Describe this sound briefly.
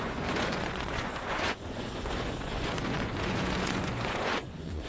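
Wind buffeting the microphone of a camera carried downhill by a moving skier.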